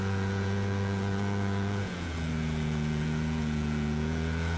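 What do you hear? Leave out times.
Arctic Cat Wildcat Trail 700 side-by-side's engine, heard from the cockpit while being driven over sand, running at high revs that repeatedly drop and climb again as the throttle is lifted and reapplied.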